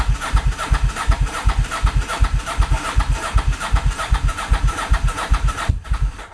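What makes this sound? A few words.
motorcycle starter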